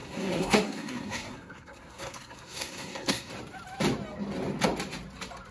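Crated broiler chickens clucking and peeping, with sharp knocks and clatter as the loaded poultry crates are handled and banged about during unloading.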